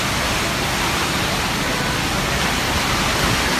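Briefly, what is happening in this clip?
Heavy rain and wind of a rainstorm, a steady even hiss without breaks.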